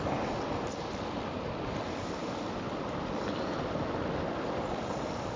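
Steady rush of wind buffeting the microphone over waves washing on the shore, with a few faint high ticks about a second in.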